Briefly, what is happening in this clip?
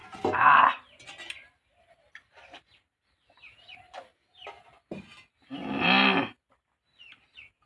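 Chickens clucking.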